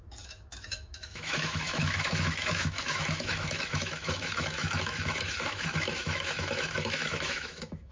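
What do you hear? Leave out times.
A utensil clinking and scraping against a mixing bowl while ingredients for cookie dough are mixed.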